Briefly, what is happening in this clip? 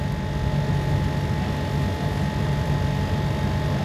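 Steady low mechanical hum with a faint steady high tone over it, unchanging throughout.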